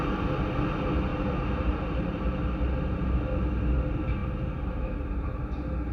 Kaliningrad, Russia, auto and railway bridge
contact microphones on auto and railway bridge constructions...and I was asked by security what I am doing here....
Калининградская обл., Russia